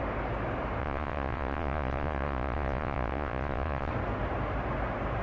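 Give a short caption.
Steady cabin noise of a Boeing 747 in flight: a constant rush of airflow and engine noise over a low rumble, unchanging throughout.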